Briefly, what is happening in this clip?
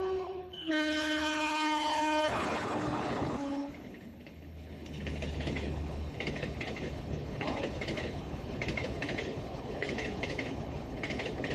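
Indian Railways express trains passing at high speed, the coaches rumbling and their wheels clattering over the rail joints.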